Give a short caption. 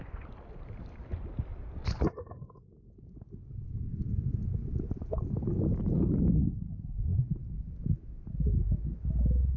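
Muffled underwater rumbling and gurgling of water moving against a submerged camera, rising and falling irregularly.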